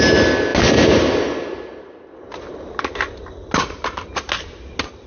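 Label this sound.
rifle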